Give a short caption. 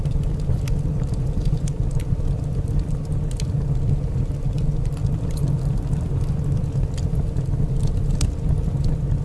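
Steady low rumble with scattered faint crackles, the crackles from flux spitting as a soldering iron heats desoldering braid on circuit-board pads.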